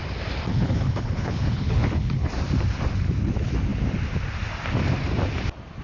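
Wind buffeting the microphone and water rushing under a windsurf board planing across choppy water, with irregular thumps as the board hits the chop. The sound drops off suddenly near the end.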